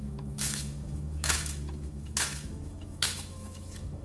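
Tarot cards being shuffled by hand, giving four short, sharp papery slaps a little under a second apart before a card is drawn.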